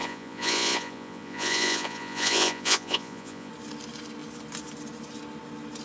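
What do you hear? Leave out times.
A Juki sewing machine stitching a zipper seam in short runs, with sharp clicks between them.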